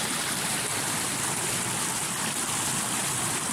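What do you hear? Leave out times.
Steady rush of river water pouring out through the pipes of a concrete culvert and churning into foam in the pool below.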